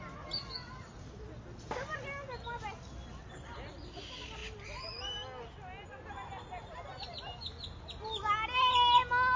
Cholula
dans le jardin public, ambiance "1-2-3 soleil..."